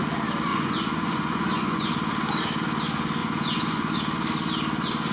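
A steady low motor hum, with short high descending chirps repeating about twice a second from about half a second in.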